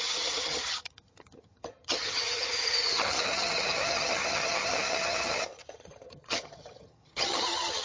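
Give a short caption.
Makita 40V XGT GPH01 brushless hammer drill-driver driving a large self-feed bore bit into wet lumber.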